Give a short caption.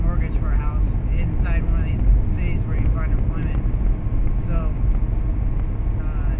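Steady low rumble of a car's road and engine noise, heard from inside the cabin while it drives.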